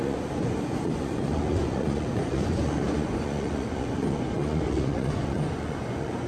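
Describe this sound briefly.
Electric commuter train passing over the level crossing on the depot branch track.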